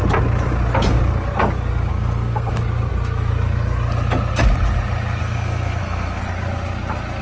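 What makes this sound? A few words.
backhoe loader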